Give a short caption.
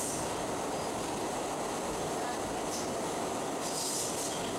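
Interior of a 1985 R62A New York subway car running at speed through a tunnel: a steady, loud rumble and rush from the wheels on the rails, with short high-pitched wheel squeals at irregular intervals.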